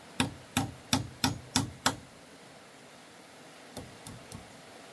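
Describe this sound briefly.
Repeated hammering.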